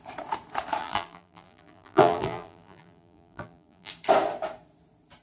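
Crinkling and tearing of Yu-Gi-Oh! card packaging as it is pulled open and handled. The sound comes in several crackly bursts, with the loudest near the start, about one and a half seconds in, and about three and a half seconds in.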